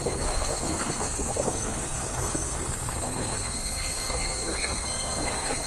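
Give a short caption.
Shallow mountain stream babbling over a pebble bed.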